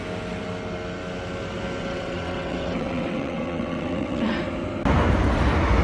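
Steady held tones for about five seconds, then suddenly a train going past close by, loud and noisy.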